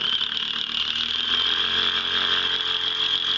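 Bosch 12-volt lithium-ion impact driver driving a 2-inch screw into solid hickory. It starts about a third of half a second in and runs steadily under load.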